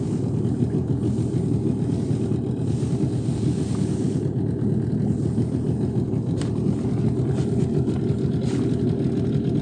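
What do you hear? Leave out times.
Small boat's motor running steadily at low speed, a dense low drone with a rapid even pulse as the boat moves along.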